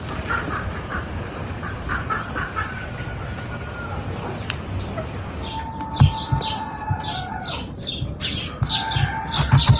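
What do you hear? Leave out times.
A knife cutting beets on a wooden cutting board.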